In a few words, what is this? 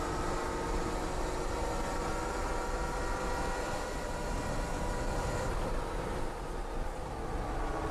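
electric motorcycle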